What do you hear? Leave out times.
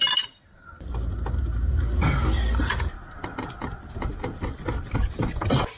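Hand tools working in a car's engine bay.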